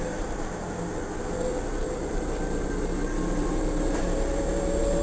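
Diesel-electric hybrid bus, a New Flyer DE42LFA with a Cummins ISL six-cylinder diesel and Allison EP-40 hybrid drive, running while stopped: a steady low hum. A faint whine slowly rises in pitch in the second half.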